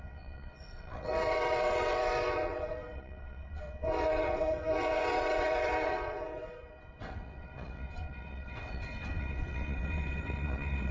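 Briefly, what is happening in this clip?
Diesel locomotive air horn sounding two long blasts.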